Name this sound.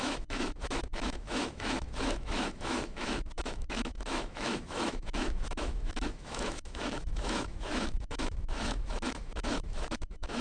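pocket chainsaw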